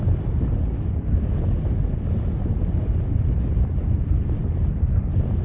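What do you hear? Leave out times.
Wind buffeting a GoPro's microphone on a moving car, a steady low rumble of wind and road noise.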